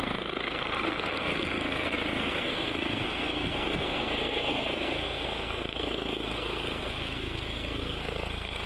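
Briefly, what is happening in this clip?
Eurocopter EC135 air-ambulance helicopter hovering low, its rotor and turbines running loud and steady.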